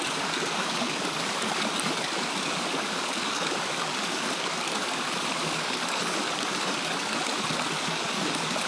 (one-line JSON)
{"title": "Strawberry Park Natural Hot Springs, CO, USA - Hot Spring Creek", "date": "2016-01-03 10:08:00", "description": "Recorded with a pair of DPA 4060s into a Marantz PMD661.", "latitude": "40.56", "longitude": "-106.85", "altitude": "2294", "timezone": "America/Denver"}